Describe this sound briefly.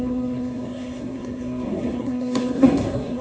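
Hydraulic machine running.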